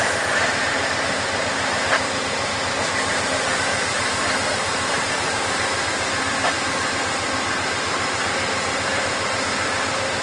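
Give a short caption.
VIA Rail passenger train running alongside, a steady rumble with a constant hum.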